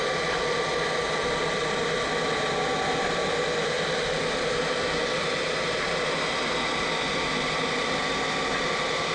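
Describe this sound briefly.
A CNC router running a laser-engraving pass with its dust extraction on: a steady whirring, vacuum-like hiss with a thin steady whine above it and no change in pace.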